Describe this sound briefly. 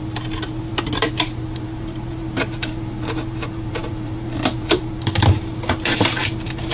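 Scissors that don't cut very well snipping through cardstock: scattered sharp clicks and crisp paper cuts.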